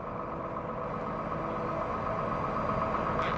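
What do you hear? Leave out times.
The diesel engine of a Liebherr LTM 1100-5.2 mobile crane running steadily while it works a lift.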